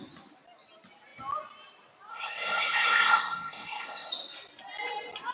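Basketball being dribbled on a hardwood gym floor, a series of short thumps, with voices from the crowd and players in the hall, loudest about two and a half seconds in.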